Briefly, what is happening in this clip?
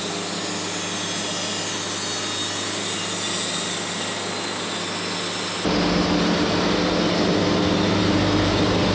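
Wood-Mizer band sawmill cutting through a log: the mill's engine hums steadily under the hiss of the band blade in the wood.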